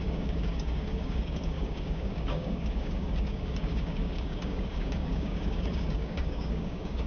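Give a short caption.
A 4x4 truck's engine running steadily in low gear, heard from inside the cab, with the body and loose gear clattering and knocking as it crawls over a rocky trail.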